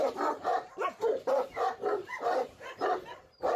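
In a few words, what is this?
dog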